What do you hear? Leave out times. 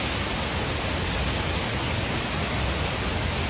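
Rushing mountain stream tumbling over rocks in white-water rapids, a loud steady roar of water.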